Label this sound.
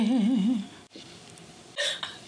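voice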